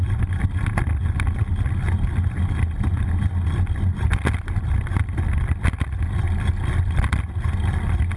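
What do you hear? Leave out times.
Steady low rumble of wind buffeting and road vibration picked up by a GoPro HERO960 mounted on a moving bicycle, as the bike rolls along city streets.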